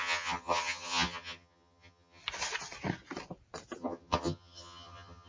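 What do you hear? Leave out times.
A picture book being opened and its paper pages turned.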